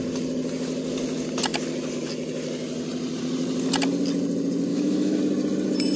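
Scale RC crawler's electric motor and gearbox whining steadily as it crawls along, the pitch and level rising a little about three and a half seconds in, with a couple of sharp clicks.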